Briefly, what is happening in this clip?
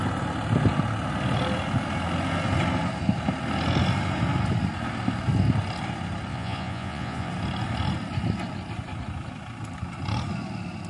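Kubota M6040 tractor's diesel engine working as it pushes soil and brush with its front blade while dragging a disc harrow.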